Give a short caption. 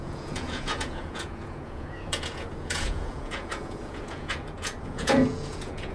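Scattered light clicks and knocks of metal hardware and tools being handled while bolting casters onto a steel tool cart.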